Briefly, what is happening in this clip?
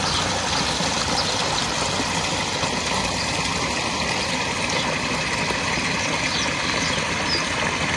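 Small rock waterfall splashing steadily into a koi pond.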